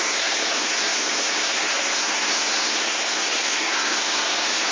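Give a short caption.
Creek water rushing steadily over a small rocky waterfall.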